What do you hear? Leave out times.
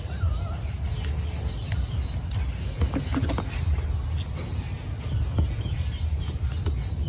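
Countryside ambience: small birds chirping again and again over a steady low rumble.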